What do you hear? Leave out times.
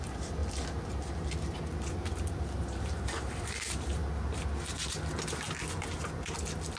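Mule deer buck chewing and crunching feed close to the microphone: irregular crunches and clicks, over a steady low hum.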